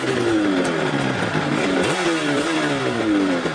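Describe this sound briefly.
Yamaha RD500LC's water-cooled V4 two-stroke engine accelerating hard through the gears, its pitch climbing and dropping back at each shift.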